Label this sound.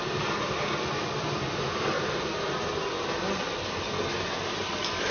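hot glass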